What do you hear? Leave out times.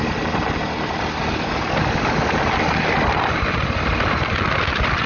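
Small engine of a handlebar-steered ride-on vehicle running as it travels along, its note wavering with speed.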